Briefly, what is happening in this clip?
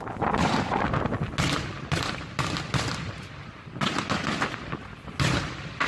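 Aerial firework shells from an Itria Fireworks display bursting in a long irregular series of dozens of sharp bangs. The bangs often come two or three in quick succession, each trailing an echo.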